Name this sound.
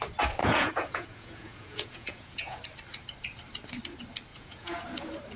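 cat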